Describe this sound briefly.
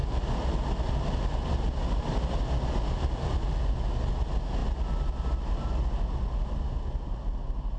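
Car engine and road noise heard from inside the cabin on a track lap, with a heavy low rumble.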